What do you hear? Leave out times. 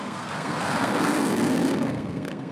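Fighter jet engines on takeoff. First F-16D Fighting Falcons roll with afterburner.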